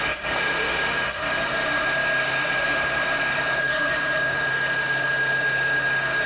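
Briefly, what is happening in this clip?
Electric RC trucks' 650-size brushed motors and drivetrains straining against each other in a stalled tug-of-war, giving a steady high whine.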